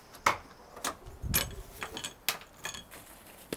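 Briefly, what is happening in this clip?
Rear cargo doors of a Winnebago Solis camper van being opened.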